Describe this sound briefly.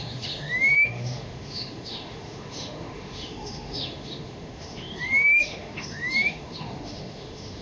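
Common iora singing.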